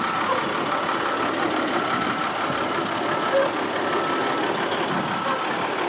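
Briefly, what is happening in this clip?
Diesel school bus engine (International DT466E) running under load as the bus backs up, towing a stuck car out of soft sand.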